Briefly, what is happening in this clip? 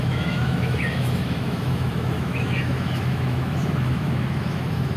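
Steady low rumble of wind buffeting a phone microphone.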